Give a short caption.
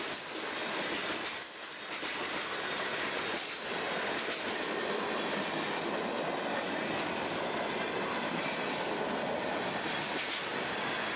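Union Pacific freight train's cars, mostly tank cars, rolling past close by: a steady loud rumble and clatter of steel wheels on the rails.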